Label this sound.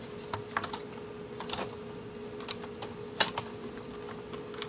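CD player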